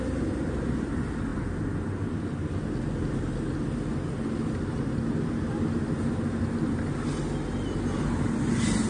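Car engine and road noise heard from inside the cabin while driving: a steady low rumble with a faint hum.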